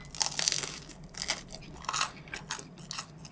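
Crunchy bites into a Chicago-style pizza crust, then chewing close to the microphone: a string of irregular crunches, the loudest about half a second in.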